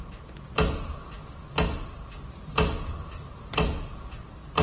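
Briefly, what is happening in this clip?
Clock ticking in the dance's soundtrack.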